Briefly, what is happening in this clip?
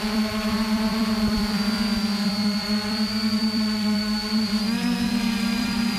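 Quadcopter drone's electric motors and propellers humming steadily, picked up close by the camera on the drone.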